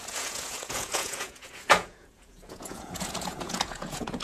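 Tools and small parts being handled in a soft tool bag: rustling of a plastic bag of small fittings and light clatter of items being moved, with one sharp knock about two seconds in.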